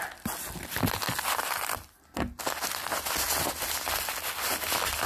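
Plastic packaging being cut and pulled open with a craft knife: irregular crinkling, rustling and tearing with small ticks and a few low bumps from handling, and a brief quiet gap about one and a half seconds in.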